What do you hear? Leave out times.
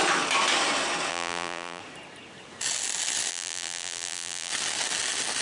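Wire-feed (MIG) welding arc crackling as a steel caster mounting plate is welded to the table frame.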